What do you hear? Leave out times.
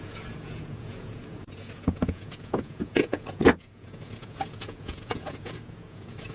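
Rusted steel helmet and its metal front badge being handled and taken apart: scattered metallic clinks, taps and scrapes.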